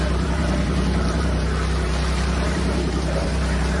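A motorboat's engine running steadily, a low drone, with water rushing along the hull and wind on the microphone.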